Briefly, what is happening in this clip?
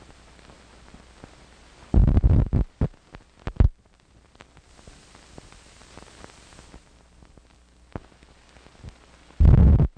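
16mm film optical soundtrack running through blank leader: a faint steady hiss and hum with scattered clicks.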